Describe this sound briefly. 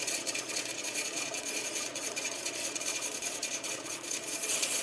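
Bench bandsaw running and cutting through a timber board, a steady sawing noise over the motor's hum.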